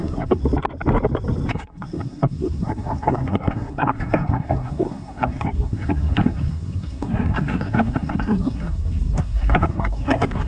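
Ivy vines and leaves rustling and crackling as they are pulled and handled against a chain-link fence, many short irregular crackles, over a steady low rumble of wind on the microphone.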